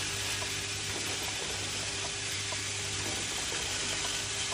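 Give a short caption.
Automatic hinge assembly machine and its vibratory bowl feeders running: a steady low hum under an even hiss of machinery noise.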